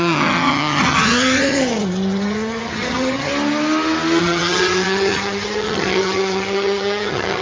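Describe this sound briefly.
Kawasaki ZX-10RR World Superbike race bike's inline-four engine is held at steady revs.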